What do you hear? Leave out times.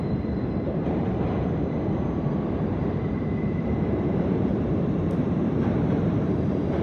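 New York City subway train running into a station and slowing along the platform, a steady rumble of wheels on rail with scattered clicks over the rail joints.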